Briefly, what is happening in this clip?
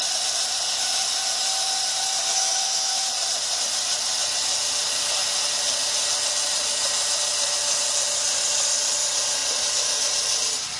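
Band saw cutting through a block of wood.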